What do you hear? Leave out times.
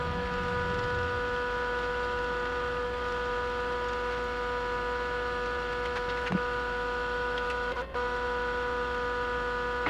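Homemade bandsaw sawmill running loudly with a high whine as its blade cuts through a walnut burl log.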